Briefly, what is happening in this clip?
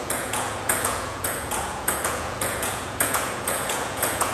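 Table tennis rally.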